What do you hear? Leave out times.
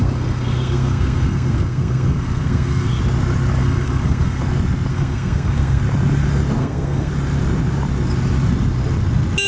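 Motorcycle engine running while riding along a hill road, with road and wind noise; the engine note shifts several times as the speed changes.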